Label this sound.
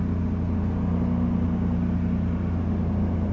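motor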